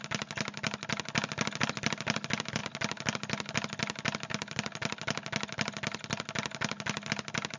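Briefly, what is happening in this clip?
Boxing speed bag being punched in a fast, steady rhythm, the bag rattling rapidly against its rebound platform.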